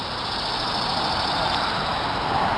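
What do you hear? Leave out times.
Road vehicle noise.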